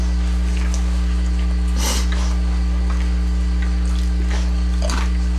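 A man sniffing sharply with a runny nose from very hot chips, once clearly about one and a half seconds in and more faintly later, with light crackles of chips handled on a paper towel. A steady low hum runs underneath.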